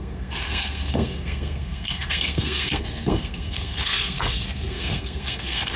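Paper pages of a hardcover book being flipped by hand: a run of short rustling swishes starting just under half a second in, with a few soft knocks as the book is handled.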